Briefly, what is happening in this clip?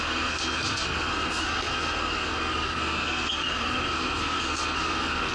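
Steady hum inside a stationary bus, its engine idling and ventilation running, with scattered short clicks and knocks from passengers boarding.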